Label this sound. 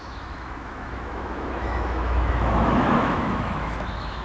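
birds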